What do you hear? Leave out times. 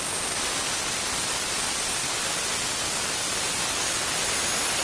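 Turbomeca Astazou 3N2 gas turbine running on a test bench.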